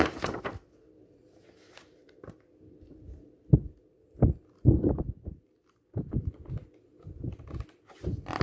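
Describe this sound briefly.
Hands handling a book and paper on a tabletop.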